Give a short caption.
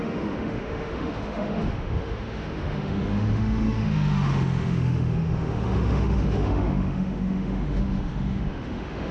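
Road traffic heard from a moving rider: a steady wind rumble on the microphone, with car engines rising and falling in pitch a few times as nearby vehicles move.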